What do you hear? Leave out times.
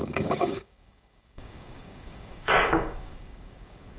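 A drawer pulled open, with things rattling inside as it is rummaged.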